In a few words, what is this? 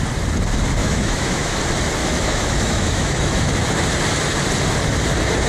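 ocean waves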